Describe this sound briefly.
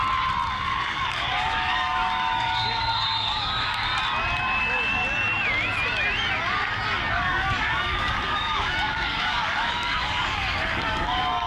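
Crowd of spectators shouting and cheering, many voices overlapping at a steady level, with some held high shouts standing out.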